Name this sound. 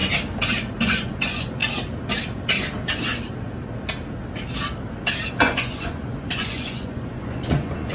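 wok and ladle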